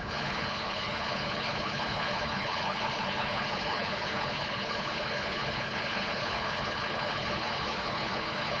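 CNC milling machine spindle running steadily with a 40 mm face mill during a laser tool-length measurement, a continuous hissing whir with an underlying hum. It steps up slightly about a third of half a second in.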